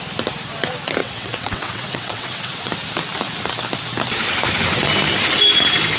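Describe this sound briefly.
Heavy rain falling, a steady hiss dotted with many sharp close drop impacts.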